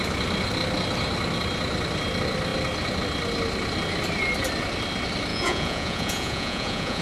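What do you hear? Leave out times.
Articulated city bus reversing slowly with its engine running and its reversing alarm sounding a steady, evenly repeating high beep.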